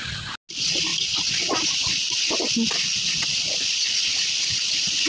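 Fish curry sizzling in a steel kadai, a steady hiss, with short scrapes and clicks from a spatula stirring the pan. The sound drops out briefly about half a second in.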